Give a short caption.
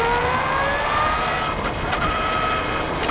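Brammo Empulse R electric motorcycle's drive motor whining over steady wind and road rush at freeway speed.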